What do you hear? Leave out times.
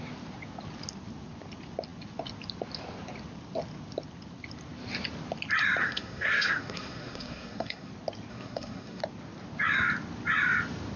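A Doberman chewing and crunching a whole raw chicken with its feathers on, with wet chewing and many sharp crunches and clicks of bone.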